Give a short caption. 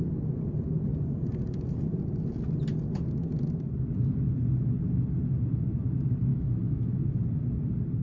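Airbus A330-300 airliner cabin noise from a window seat over the wing on approach.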